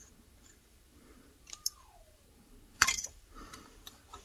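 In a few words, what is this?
scissors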